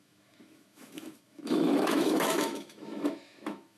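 Two toy monster trucks rolling and rattling down a cardboard game-board ramp: a dense clatter of about a second starting under two seconds in, with a few lighter knocks before and after it.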